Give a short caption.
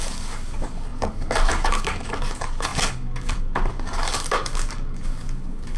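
Trading-card packs and a cardboard blaster box being handled, with scattered short clicks and rustles.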